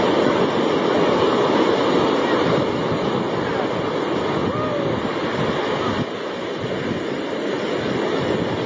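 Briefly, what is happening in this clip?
Ocean surf breaking and washing up the beach, a steady rush of waves.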